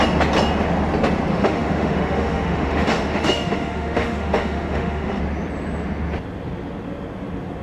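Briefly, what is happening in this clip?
Passenger multiple-unit train approaching and passing.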